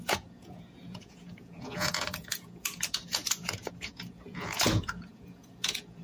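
Kitchen handling sounds: scattered clicks and a rustle, with one louder knock about four and a half seconds in.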